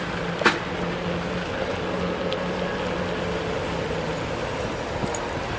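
City street traffic noise: a steady hum from a nearby vehicle engine that stops about four seconds in, over a constant wash of road noise, with one sharp knock about half a second in.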